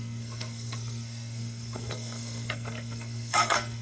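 Light metallic ticks and clinks of an open-end wrench working a Rugged Ridge XHD hood catch's adjuster and jam nut, with two sharper metal clicks close together near the end. A steady low hum runs underneath.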